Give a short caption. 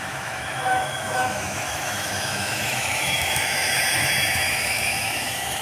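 HO scale Bachmann model diesel locomotive's DCC sound decoder playing diesel engine sound through its small speaker.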